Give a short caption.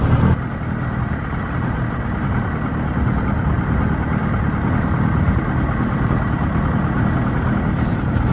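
Old two-stroke outboard motor running steadily, pushing a small skiff.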